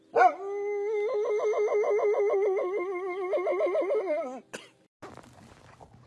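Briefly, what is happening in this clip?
A dog howling.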